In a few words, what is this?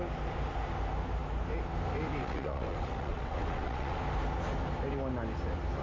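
machinery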